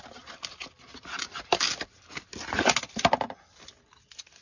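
A small cardboard box of new brake pads being handled and opened by hand: irregular rustling and scraping of cardboard and packaging. It is loudest about two and three seconds in and dies down near the end.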